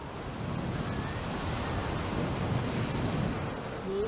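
Wind noise from airflow buffeting the microphone of a camera on a paraglider in flight: a steady rushing noise that grows a little louder about half a second in.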